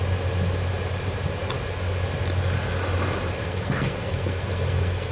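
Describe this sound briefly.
Car interior noise while driving on a snow-covered road: a steady low drone from the engine and tyres, with a few faint clicks.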